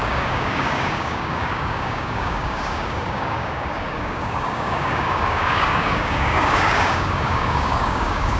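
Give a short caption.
Jet airliner engines running as airliners fly low over the runway: first an Airbus A380's four jet engines in a steady roar.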